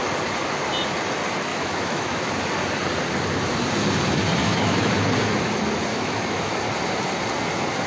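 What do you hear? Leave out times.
Heavy rain pouring down in a steady hiss.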